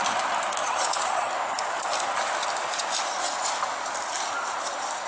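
Light ticks and taps from hands working tape and a small metal weight onto a wire brush wheel on a balancing stand, scattered irregularly over a steady background hiss.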